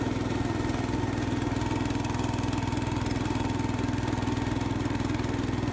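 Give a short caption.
Cub Cadet garden tractor engine running steadily while the tractor is driven, still fresh from a cold start.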